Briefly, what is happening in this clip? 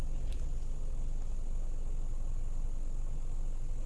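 Steady low rumble of a car's engine idling, heard from inside the cabin.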